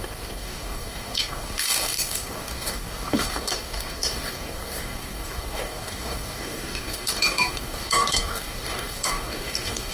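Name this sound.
eating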